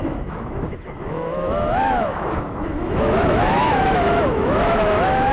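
FPV racing quadcopter's four brushless motors (2306, 2750 kV) with 5-inch props, heard from the onboard camera's microphone. The whine drops as the throttle is cut at the start, leaving mostly wind rush, then rises and falls with two throttle punches and holds a steady whine near the end.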